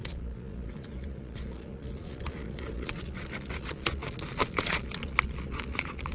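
Scissors cutting open a padded bubble mailer, with quick snips and crinkling of the envelope that are sparse at first and come thick from about halfway in.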